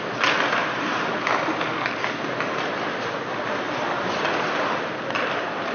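Youth ice hockey game play: a steady wash of skates scraping on the ice and a murmur of voices, with a few sharp knocks from sticks and puck.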